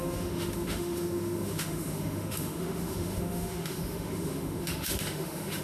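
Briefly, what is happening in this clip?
A plastic Yuxin Little Magic 4x4 speed cube being turned fast, its layers giving irregular clicks and clacks, over a steady low drone.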